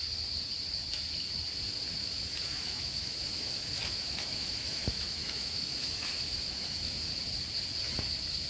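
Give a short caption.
Insects droning steadily at one high pitch, with a few faint ticks.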